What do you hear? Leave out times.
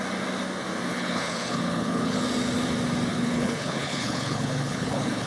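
A 1990 Champion 740A motor grader's Cummins L10 six-cylinder diesel engine running steadily as the grader drives along.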